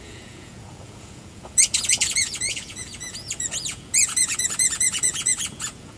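A squeaky dog toy being squeezed over and over, as when a puppy chomps on it: high squeaks several times a second in two runs, starting about two seconds in, with a brief break about four seconds in.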